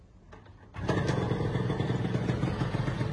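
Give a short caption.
Yamaha TZR125 two-stroke single-cylinder engine running through an aftermarket racing exhaust.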